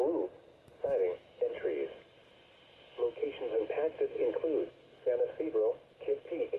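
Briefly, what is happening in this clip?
NOAA Weather Radio's automated voice reading out a severe thunderstorm warning through the small speaker of a Midland weather alert radio, with a narrow, tinny sound.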